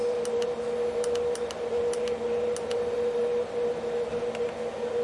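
Buttons on a Huanyang VFD's keypad clicking in quick press-and-release pairs, about five presses in the first three seconds and one more later on. Under them runs a steady hum with a pitched tone.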